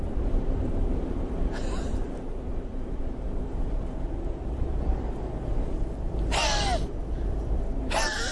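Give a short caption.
Steady low rumble of a Renault truck's engine and tyres heard from inside the cab while cruising on the highway.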